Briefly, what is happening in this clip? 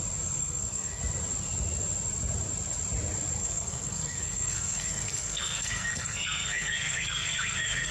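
Forest ambience: a steady high-pitched insect drone.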